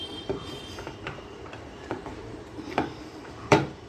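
A wooden lever-operated poori press being worked to flatten a dough ball: a run of light knocks and clicks, about one a second, with a sharper, louder knock near the end.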